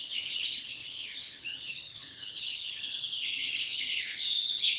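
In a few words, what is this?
bird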